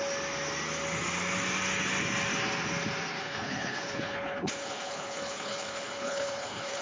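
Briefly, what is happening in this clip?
Steady running noise of a fire department aerial ladder truck's engine, a hum with constant whining tones.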